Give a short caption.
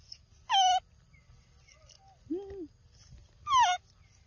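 Young macaques calling: about a dozen short squeals and whimpers, each falling in pitch, some high and thin and some lower.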